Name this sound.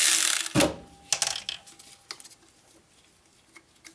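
electric ratchet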